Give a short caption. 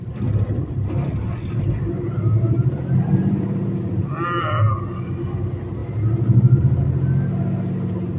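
Semi-truck's diesel engine heard from inside the cab, pulling away from a stop and accelerating, its note rising and breaking as it works up through the gears.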